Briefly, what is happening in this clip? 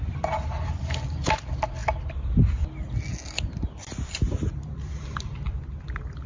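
Scattered clicks, taps and light crinkles from hands handling a sticky rubber toy fish and its plastic blister packaging on a wooden board.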